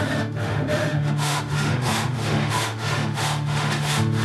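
A long hand saw ripping lengthwise down a walnut board held in a vise. The cut goes in quick, even strokes, about four rasping strokes a second.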